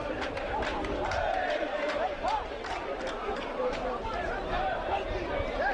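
Football crowd noise: many spectators chattering and shouting over one another, with players' calls from the pitch and a few sharp knocks.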